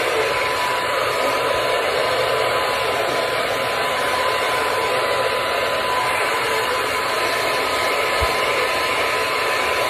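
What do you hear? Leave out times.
Hand-held hair dryer running steadily, blowing on a small dog's coat.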